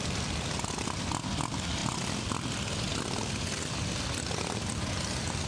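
Engines of a large pack of cruiser motorcycles running together in a steady, loud rumble as bikes idle and roll slowly away.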